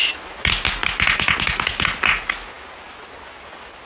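A rapid, irregular run of sharp taps, about fifteen in two seconds, that then dies away.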